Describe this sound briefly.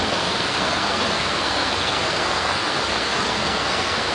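Steady rush of a small river flowing between snowy banks.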